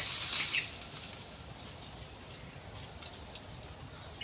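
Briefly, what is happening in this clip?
Insects trilling steadily: two unbroken shrill high tones, with short scattered chirps and a few sharp snaps and rustles.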